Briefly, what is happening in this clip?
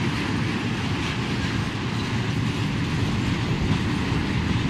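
Freight train of tank wagons hauled by an electric locomotive approaching and rolling past.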